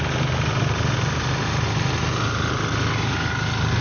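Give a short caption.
Portable rice thresher running steadily, its small engine beating rapidly and evenly, as bundles of rice stalks are fed into the spinning threshing drum.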